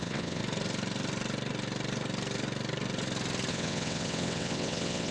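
Engine of an old John Deere lawn tractor running steadily as the tractor drives off.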